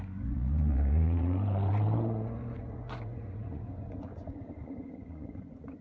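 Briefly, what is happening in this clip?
Nissan Altima SE-R's VQ-series V6 with the muffler deleted, accelerating hard away.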